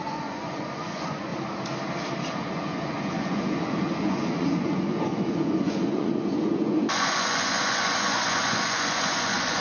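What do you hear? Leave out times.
Porto Metro light-rail tram pulling away from an underground station.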